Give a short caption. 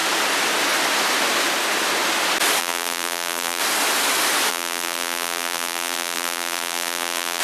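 Mountain stream rushing down rock cascades and a waterfall into a pool: a steady, unbroken rush of white water.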